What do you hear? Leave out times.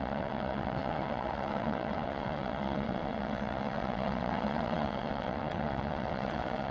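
Two Class 37 diesel locomotives working together, their English Electric V12 diesel engines running steadily as the pair moves slowly, propelling a flask wagon.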